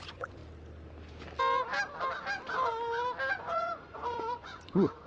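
A small fish splashes into the water right at the start. From about one and a half seconds in, several waterfowl call over and over, loud pitched calls overlapping one another.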